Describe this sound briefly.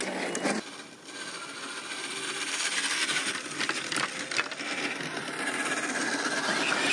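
1/10-scale RC crawler trucks driving over dirt, roots and rock: electric motor and gear whine that rises and falls with the throttle, over tyres crunching on gravel.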